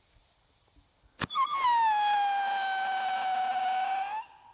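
A Sputnik firework shell tube firing: one sharp launch bang, then the shell's loud screaming whistle, which slides down a little in pitch, holds steady for almost three seconds and then cuts off.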